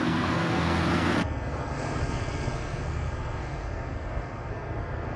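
Road traffic on a main road: a steady low rumble of passing vehicles. The sound changes abruptly about one and a half seconds in, as at a cut in the recording.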